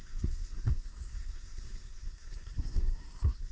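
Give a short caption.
A steady low rumble with about six irregular dull thumps.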